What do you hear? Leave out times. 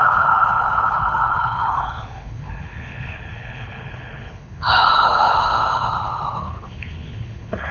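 A woman's deep, close-miked breathing in time with Pilates chest lifts.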